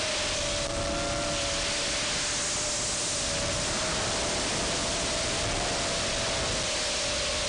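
FPV quadcopter's brushless motors and propellers whining in flight under a steady rush of wind noise on the onboard camera's microphone. The pitch of the whine wavers slightly with the throttle.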